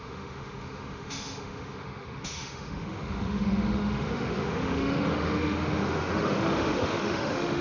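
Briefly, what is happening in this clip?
Split-body Lodal garbage truck with its engine running and revving up and down, with several short air-brake hisses.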